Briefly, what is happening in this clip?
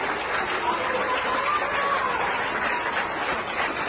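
A crowd of hospital staff applauding steadily, many hands clapping in one long, continuous ovation.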